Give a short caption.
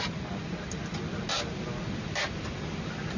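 Steady low rumble inside an Airbus A319 cockpit as the jet rolls slowly down the runway after landing, engines at idle.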